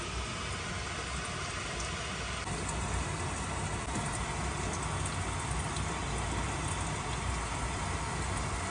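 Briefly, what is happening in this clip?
Water from a garden hose running onto the roof overhead, heard from inside the attic as a steady hiss, with faint ticks of water dripping through a roof leak.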